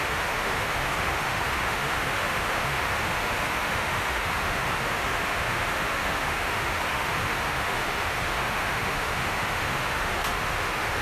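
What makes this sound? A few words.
noise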